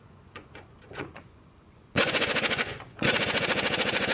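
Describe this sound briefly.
Hart half-inch pneumatic impact wrench hammering on strut bolts.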